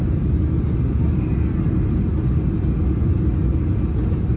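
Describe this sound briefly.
Steady cabin rumble inside a Boeing 777-300 on approach, heard from a window seat behind the wing: engine and airflow noise with a steady hum underneath.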